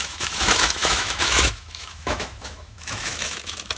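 Clear plastic bags of LEGO minifigures crinkling as they are pulled out of a poly mailer and handled, quieter for a stretch in the middle, with a sharp click near the end.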